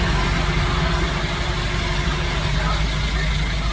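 Car engine idling, a steady low rumble heard from inside the car cabin.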